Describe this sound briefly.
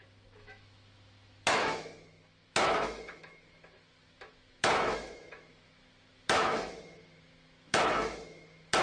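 Hammer blows on a steel punch held against a red-hot rivet, driving it out of an armour-plate tank hatch.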